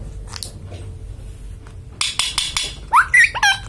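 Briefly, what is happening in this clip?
Indian ringneck parrot calling.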